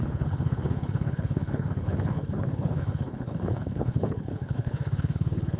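Royal Enfield Bullet motorcycle's single-cylinder engine running steadily while riding, a close, even stream of low firing pulses.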